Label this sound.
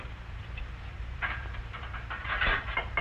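dishes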